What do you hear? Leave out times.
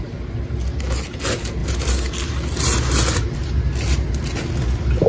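Protective paper sheet being peeled off a new MacBook Air's screen and pulled away, giving a few soft rustles and crackles over a low room hum.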